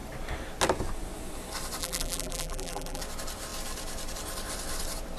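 Rapid scrubbing strokes on a circuit board, cleaning flux residue off a freshly soldered via repair. A single knock comes about half a second in, and the scrubbing runs from about one and a half seconds in until shortly before the end.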